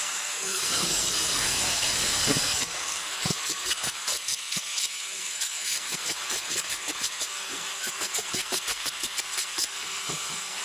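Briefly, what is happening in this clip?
Scattered clicks and knocks as a washing-machine tub and its metal spider arm are handled.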